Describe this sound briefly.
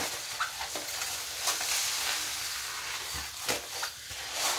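Wet sponges being squeezed and kneaded by hand in a basin of thick soapy lather: squelching, with a crackling fizz of foam that comes and goes as the sponges are worked.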